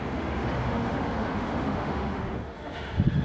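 Street traffic noise: an even rush like a passing car that swells slightly and fades about two and a half seconds in, followed by a brief low thump near the end.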